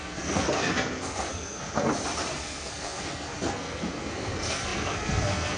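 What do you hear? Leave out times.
Automatic cement brick cuber running.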